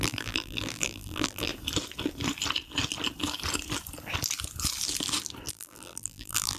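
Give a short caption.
Close-miked crunching and chewing of sauce-coated fried chicken with noodles wrapped around it, with dense crackly bites and brief pauses between mouthfuls.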